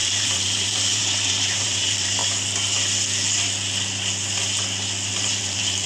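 Bell peppers, onions and cashews sizzling steadily in sauce in a stainless steel kadhai while being stir-fried with a wooden spatula. A steady low hum runs underneath.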